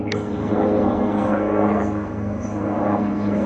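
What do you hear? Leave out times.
Airbus H225M Super Cougar twin-turbine military helicopter flying overhead: a loud, steady drone of engines and rotor whose pitch drifts slowly as it moves.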